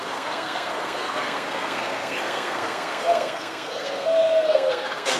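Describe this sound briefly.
A crowded aviary of black-headed munias chirping, many small high calls overlapping into a steady chatter.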